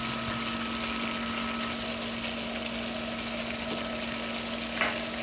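Crab roast in coconut-milk gravy simmering and reducing in a wok on a gas burner: a steady low hiss with a steady low hum under it, and a faint click about five seconds in.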